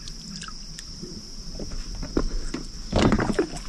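Steady high insect buzzing, crickets, with scattered small drips and clicks on the water, and a sudden short splash about three seconds in.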